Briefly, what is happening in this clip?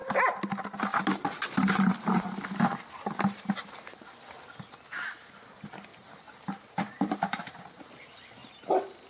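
A dog growling in play, in two long stretches, while a plastic flower pot knocks and scrapes over dirt with sharp clicks.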